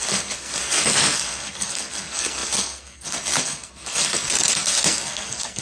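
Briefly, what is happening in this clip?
Packing wrap being pulled off a boxed motorcycle windshield by hand: irregular rustling and crinkling with scattered clicks.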